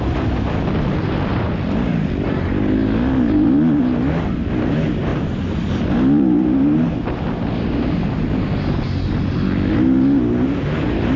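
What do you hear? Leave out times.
Motocross dirt bike engine heard from an on-board camera, revving hard and repeatedly climbing and dropping in pitch as the rider works the throttle and shifts through the jumps and turns.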